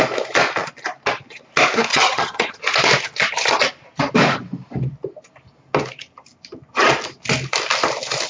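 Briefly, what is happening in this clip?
A hockey card hobby box and its wrapping being torn open and handled: bursts of crinkling and tearing of plastic and cardboard, with short pauses between them.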